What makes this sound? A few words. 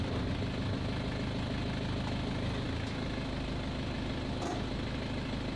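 car engine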